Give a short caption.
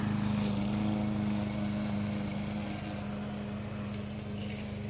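Backpack brush cutters with small petrol engines running steadily at cutting speed while mowing grass.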